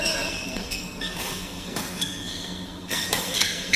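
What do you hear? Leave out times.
Badminton rackets striking a shuttlecock in sharp, irregular clicks, with sneakers squeaking on the court mat. A steady low hum and distant players' voices run underneath, echoing in a large hall.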